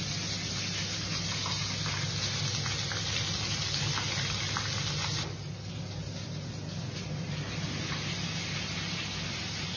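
Hot oil sizzling in a pan as garlic paste fries in it for a masala: a loud, even hiss that drops sharply about five and a half seconds in and then goes on more softly, over a steady low hum.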